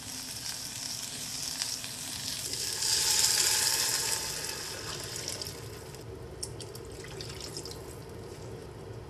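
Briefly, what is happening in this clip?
Vegetables sizzling in olive oil in an enamelled cast-iron pot on a gas hob while being stirred.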